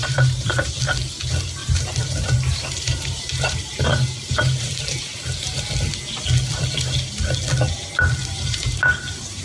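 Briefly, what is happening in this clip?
Stone pestle grinding fried chilies in a stone mortar (ulekan and cobek).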